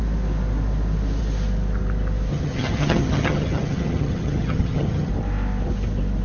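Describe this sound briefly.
Excavator's diesel engine running steadily, heard from inside the cab.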